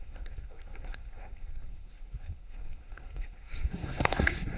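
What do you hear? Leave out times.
Scuba regulator breathing underwater: long bursts of exhaled bubbles alternating with short hissing inhalations.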